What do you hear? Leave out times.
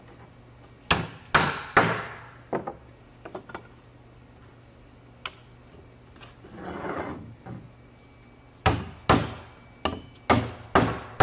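Mallet knocking aluminum tube extrusions onto their connectors.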